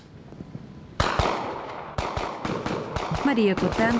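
Rifles firing blank rounds in a mock assault: one loud shot about a second in, then a rapid string of shots from about two seconds on.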